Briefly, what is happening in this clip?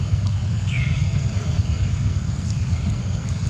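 Outdoor forest ambience: a steady low rumble under a faint, constant high insect drone, with many short high chirps, several of them falling in pitch, repeating throughout.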